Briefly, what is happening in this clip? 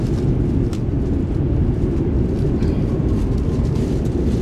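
Shinkansen departing, heard from inside the carriage: steady rumble of the train and of another Shinkansen alongside.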